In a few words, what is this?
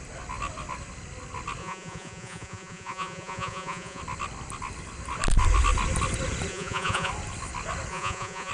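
frog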